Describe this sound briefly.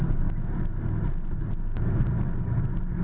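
Off-road 4x4 driving, its engine and road noise loud and steady on a camera mounted on the vehicle's front bar.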